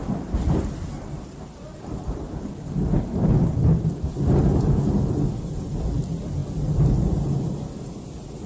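Loud thunder rumbling and rolling over falling rain, swelling a few times and dying away near the end.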